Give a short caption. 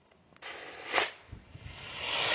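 A homemade saxon spinning-wheel firework with two drivers catches light.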